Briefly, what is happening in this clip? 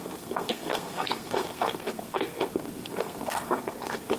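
Close-up mouth sounds of eating: chewing with many small wet, crunchy clicks.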